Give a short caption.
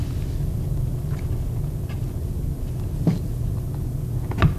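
Steady low room rumble, with a brief rustle and a few faint clicks from hands working stringing through the holes of a wet elk-hide drum cover.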